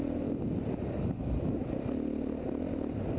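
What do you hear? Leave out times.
Honda CRF450 four-stroke single-cylinder dirt bike engine under hard riding on a motocross track, its revs rising and falling again and again with throttle and gear changes, heard from the rider's helmet.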